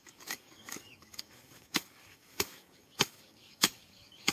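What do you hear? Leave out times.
A billhook chopping into a green stick at the base of a bush. A few lighter knocks come first.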